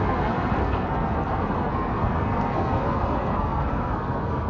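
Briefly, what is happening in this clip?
Steady rush of road traffic on a busy street, swelling as vehicles pass and easing again.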